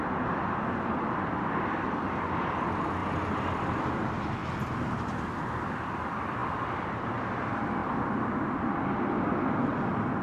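Airbus A320 jet engines at takeoff thrust as the airliner lifts off and climbs out, a steady rushing noise.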